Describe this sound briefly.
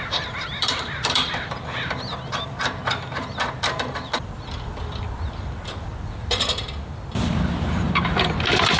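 Metal clicks and clinks of a Snow Peak IGT camp table being assembled, with parts clamped and slotted onto its aluminium frame.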